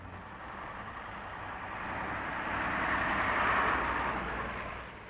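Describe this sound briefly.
Double-decker bus driving past.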